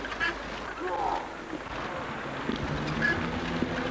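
Young people's voices calling out in short bursts. From about two-thirds of the way in, a steady low droning tone with several pitches joins them.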